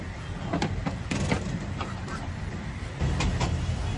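Street ambience: a steady low rumble of traffic that grows louder about three seconds in, with a few sharp clinks and knocks of plates against a steel serving tray.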